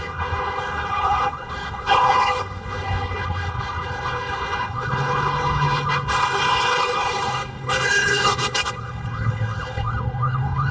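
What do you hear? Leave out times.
Several emergency-vehicle sirens sounding at once.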